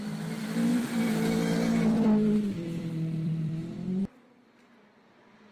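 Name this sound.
rally car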